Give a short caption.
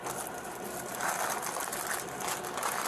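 Plastic candy and snack bags crinkling and rustling as they are handled and laid out on a shop counter, in uneven bursts.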